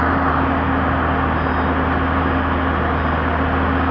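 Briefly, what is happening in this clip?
Pindad excavator's diesel engine running steadily under load as the machine moves up onto a lowbed trailer, with a couple of brief knocks.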